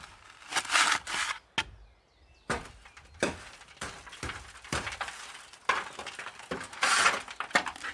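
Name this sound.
trowel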